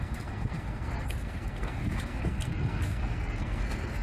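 Steady low outdoor rumble, with a few faint clicks and smacks of biting and chewing a whole cooked octopus.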